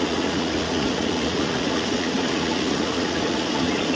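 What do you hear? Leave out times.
Steady rushing of flowing water, even throughout, with no distinct events.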